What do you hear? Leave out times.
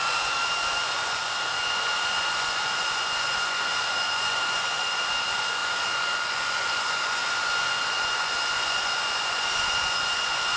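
Rolls-Royce Spey turbofan engines of a Hawker Siddeley Nimrod running on the ground during a high-power run.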